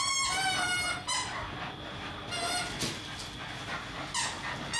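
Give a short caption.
Staffordshire bull terrier chewing a squeaky dog toy: the squeaker lets out repeated bursts of squeaks with a quickly wavering pitch.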